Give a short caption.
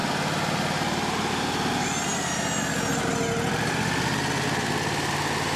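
Wood-Mizer LT35HD sawmill's engine running steadily.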